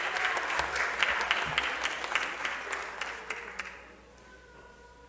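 Audience applauding with scattered individual claps, dying away about three and a half seconds in.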